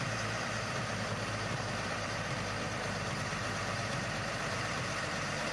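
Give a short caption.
Tractor-mounted PTH Stabicrusher rotor crushing stone in a gravel track, together with the tractor's diesel engine: a loud, steady mechanical running with no pause.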